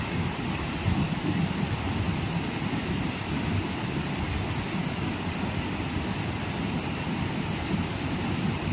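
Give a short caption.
Fast river water pouring over a weir into a fish-trap channel and churning below it: a steady rushing noise of white water.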